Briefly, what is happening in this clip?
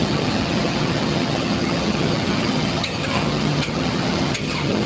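Steady hiss of wood ear mushrooms boiling in a milky broth in a wok on the stove.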